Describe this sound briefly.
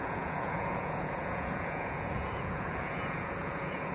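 Aircraft engine noise.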